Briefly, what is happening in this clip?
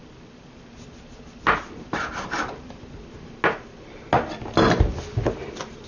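Kitchen knife cutting bread dough and knocking and scraping on the countertop.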